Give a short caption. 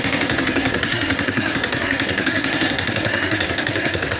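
Small engine of a Quick Capung Metal two-wheel hand tractor running steadily under load as it drags a harrow through a flooded rice paddy.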